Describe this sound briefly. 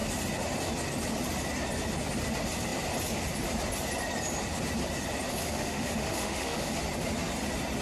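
Long freight train of container flat wagons passing close by at speed: the steady rolling rumble of wheels on rails, with a faint, steady high-pitched whine underneath.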